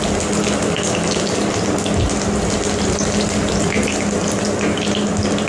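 Chicken pieces deep-frying in hot oil in a cast-iron kadai: a steady sizzle with many small crackles and pops.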